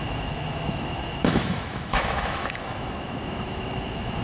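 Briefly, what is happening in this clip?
Aerial firework shells bursting in a display.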